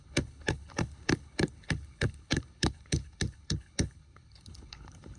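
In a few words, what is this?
batoning knife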